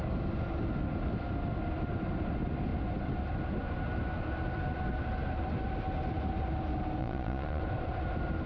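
Wind rushing over the microphone and tyres rolling on wet pavement as a mountain bike rides along a paved road: a loud, steady rush with a faint steady hum in it.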